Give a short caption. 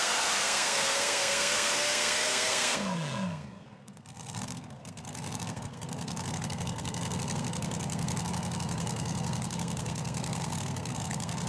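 A pulling vehicle's engine at full throttle under load down the track.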